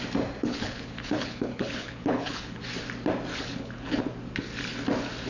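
A spatula stirring stiff chocolate chip cookie dough in a large plastic mixing bowl: irregular scraping with dull knocks against the bowl, roughly one or two a second.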